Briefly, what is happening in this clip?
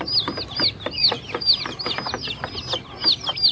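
Baby ducklings and chicks peeping non-stop.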